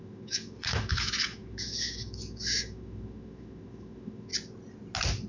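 Rigid plastic card toploaders being handled and stacked: two sharp plastic clacks, one about half a second in and a louder one near the end as a toploader is set down on the stack, with softer scraping and rustling between.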